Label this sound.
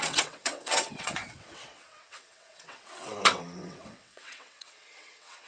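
closet door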